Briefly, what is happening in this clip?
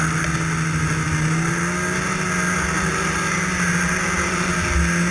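Snowmobile engine running steadily at cruising speed as the sled travels along a packed snow trail.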